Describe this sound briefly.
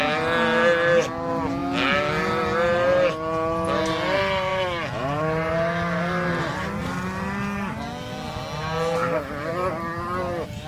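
A pen full of black calves bawling, many calls overlapping one another without a break.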